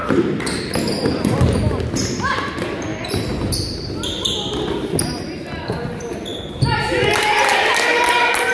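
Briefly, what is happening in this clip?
Basketball being dribbled on a hardwood gym floor, with repeated sharp bounces.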